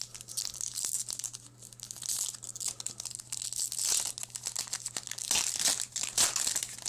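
A foil hockey card pack, 2018-19 Upper Deck Series 2, being torn open and crinkled in the hands, the crackle heaviest about three-quarters of the way through as the cards are pulled out.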